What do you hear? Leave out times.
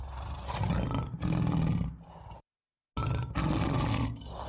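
Lion roaring.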